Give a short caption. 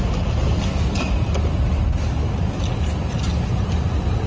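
Keys clinking and small metal clicks as a key is worked in a door's lock cylinder.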